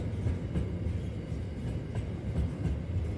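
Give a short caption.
Train wagons rolling past at speed: a steady heavy rumble with an irregular clatter of wheels over the rails.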